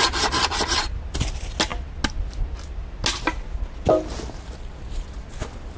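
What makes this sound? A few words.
hand saw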